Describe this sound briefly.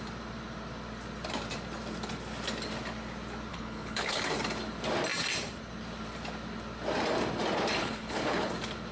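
Manure spreader apron chain clanking and rattling in irregular bursts as it is handled and drawn up under the spreader bed, over a steady low hum.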